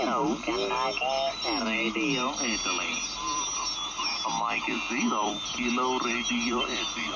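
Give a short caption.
Garbled single-sideband voices on the 40-metre amateur band coming through a homemade regenerative receiver, their pitch sliding as the ten-turn tuning pot is turned.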